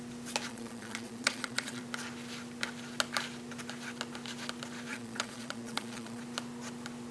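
Palette knife mixing acrylic paint on a paper palette: scattered light clicks, taps and scrapes, over a steady low hum.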